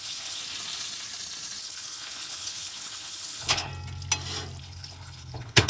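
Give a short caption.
Filet mignon steaks sizzling as they sear in butter in a skillet, turned with metal tongs.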